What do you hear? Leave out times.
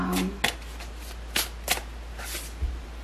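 Tarot deck being shuffled and handled by hand.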